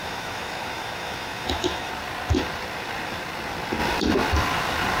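Scattered clicks of a computer mouse and keyboard against near silence: a few faint clicks about two seconds in and around four seconds, and a sharper double click near the end.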